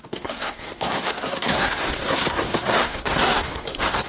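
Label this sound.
footsteps in leaves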